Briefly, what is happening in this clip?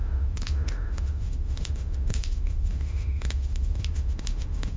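Long acrylic nails tapping and clicking against one another close to a microphone: quick, irregular clicks in flurries.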